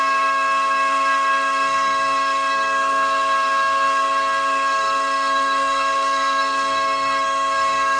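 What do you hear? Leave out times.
Outdoor warning siren sounding a steady alert: a loud chord of several tones held at constant pitch, with no rise or fall.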